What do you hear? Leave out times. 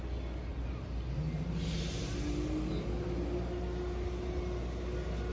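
City street traffic: vehicle engines running with a steady low rumble.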